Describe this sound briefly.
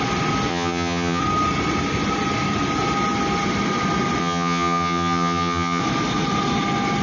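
Airliner auxiliary power unit running with a steady turbine whine and rush.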